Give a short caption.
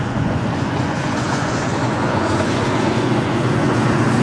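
Motor vehicle running.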